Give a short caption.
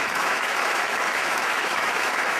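Audience applauding loudly: a dense, steady clatter of many hands clapping.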